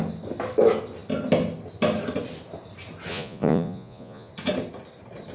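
Steel parts knocking and clinking against each other and the workbench as a black steel frame member is handled and a part is fitted to its end, in a series of separate clanks about one a second.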